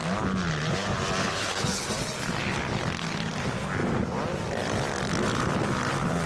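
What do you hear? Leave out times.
Motocross dirt bike engines revving up and down through the gears, two or more bikes at once, the pitch rising and falling again and again.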